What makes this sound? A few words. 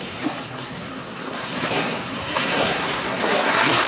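sea waves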